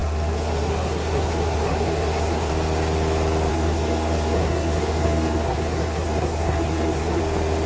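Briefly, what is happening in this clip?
Light single-engine propeller plane's piston engine heard from inside the cockpit.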